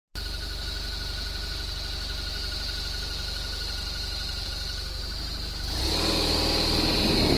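Motorcycle engine idling steadily, then rising in revs and getting louder as the bike pulls away about five and a half seconds in. Wind rush on the microphone builds near the end.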